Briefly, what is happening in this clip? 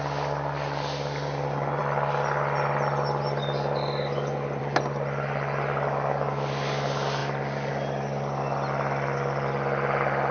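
Frog chorus rising and falling in waves over a steady low hum.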